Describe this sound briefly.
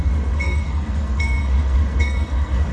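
Norfolk Southern diesel locomotive pulling slowly toward and past, its bell ringing steadily in evenly spaced strokes over the low rumble of its diesel engine, growing louder as it draws near.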